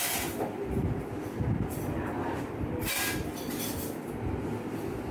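Two short hissing bursts, about three seconds apart, from a hose-fed nasal atomizer spraying vasoconstrictor decongestant into the nose to shrink the nasal lining before endoscopy.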